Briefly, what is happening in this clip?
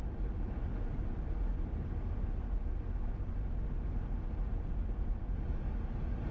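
Steady road noise of a car being driven: a constant low rumble of tyres and engine, with a few faint steady tones above it.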